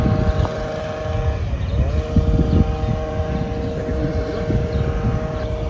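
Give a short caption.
Electric golf cart driving.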